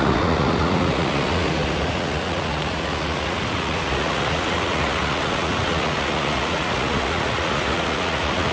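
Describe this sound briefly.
Mountain stream rushing over stones, a loud steady rush of water.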